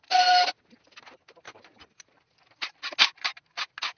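A pneumatic tool on oil pan bolts runs in a short whining burst that stops about half a second in. After a lull, a cordless driver on the pan bolts gives a rapid run of short clicks and chirps.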